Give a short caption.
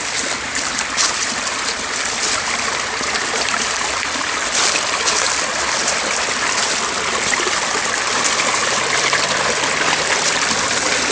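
Shallow rocky creek trickling and splashing over stones, growing steadily louder.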